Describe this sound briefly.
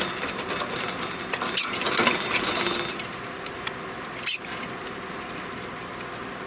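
Male degu giving its alarm call.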